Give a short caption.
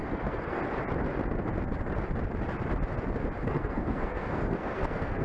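Loud, steady wind noise buffeting the microphone of a handlebar-mounted camera on a racing bicycle at speed.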